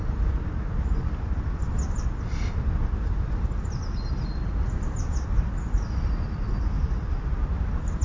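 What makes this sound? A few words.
birds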